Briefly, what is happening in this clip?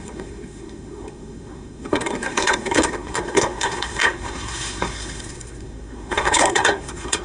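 Small plastic containers and foam beads clicking and rattling against a glass baking dish in scattered bursts.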